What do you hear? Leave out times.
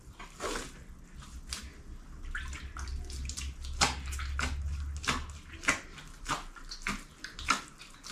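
Hands kneading wet bread dough in a large metal basin: irregular squelching and slapping, with a few louder knocks.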